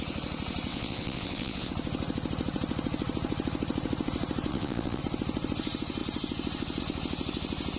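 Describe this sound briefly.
Homemade circular sawmill ripping a log of jowar wood. The blade and its drive run steadily.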